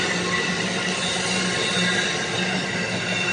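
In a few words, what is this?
horn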